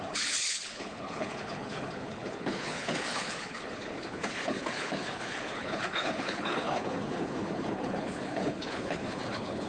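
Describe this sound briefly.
BNSF diesel locomotives and freight cars passing close by: engines running, steel wheels clicking over the rail joints with some wheel squeal on the curve.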